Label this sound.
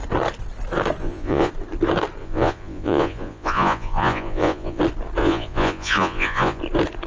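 ice chewing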